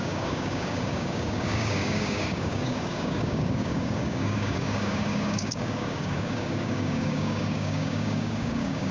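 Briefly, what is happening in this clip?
Steady wind rush and road noise on a handheld phone's microphone while riding a bicycle.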